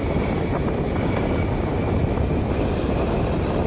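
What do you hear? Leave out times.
Wind buffeting the microphone over the steady running of a motor scooter's engine and tyres on the road while riding, with a faint steady whine.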